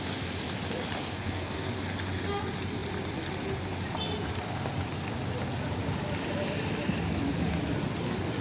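Street traffic noise: a steady, rough rush from passing cars and scooters on a busy road, with indistinct voices in the background.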